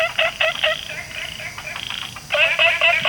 青蛙阿婆家, Taomi Ln., Puli Township - Different kinds of frogs chirping
Frog chirping, Many species of frogs, Insect sounds
Zoom H2n MS+XY
11 August 2015, ~21:00